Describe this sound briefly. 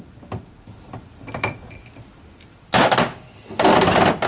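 Steel transmission gears and shaft of a 1942 Harley-Davidson WLA 45 clicking and clinking against each other as they are handled and fitted together.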